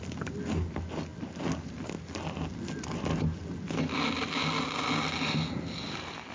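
Knife and fork cutting into a strawberry pavlova, its crisp meringue base crackling in many soft quick clicks, busiest about halfway through.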